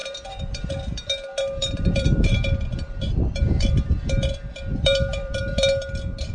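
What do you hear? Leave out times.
A cowbell on a grazing cow clanking over and over with a sustained metallic ring, over heavy low wind rumble on the microphone.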